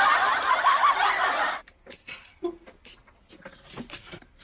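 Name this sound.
laughter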